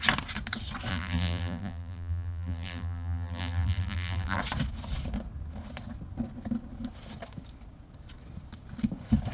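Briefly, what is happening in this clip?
Pages of a thick photobook being turned by hand: paper sliding and rustling against paper.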